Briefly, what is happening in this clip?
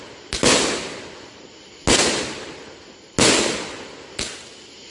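A 500-gram consumer firework cake firing shot after shot.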